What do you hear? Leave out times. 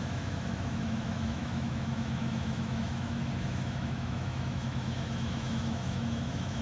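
Terex RH170 hydraulic front shovel working under load: a steady heavy diesel drone, its pitch holding, as it digs and swings. Late on, its bucket dumps rock into a Hitachi EH3500 haul truck's bed.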